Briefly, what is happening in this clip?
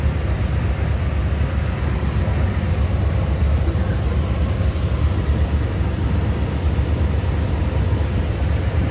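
Light single-engine propeller airplane's engine and propeller running steadily in flight, heard from inside the small cockpit as a loud, even, low drone.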